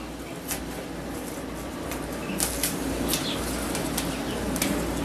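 Light rustling and scattered small clicks of hands handling rosemary seeds and their packet, over a steady low hum.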